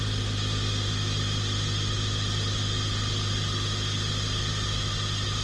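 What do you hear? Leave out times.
2004 Honda Accord's 2.4-litre DOHC four-cylinder, fitted with a short ram cone-filter intake, starting and settling into a steady idle.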